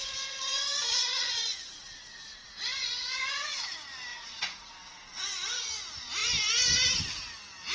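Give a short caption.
Kyosho FW-05RR 1/10 nitro touring car's small glow-fuel engine revving high and dropping back over and over as the car accelerates and brakes around the circuit.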